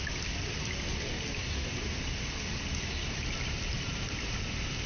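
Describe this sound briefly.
Rainstick trickling faintly, its fill falling through the upright tube as sparse light ticks over a low hiss.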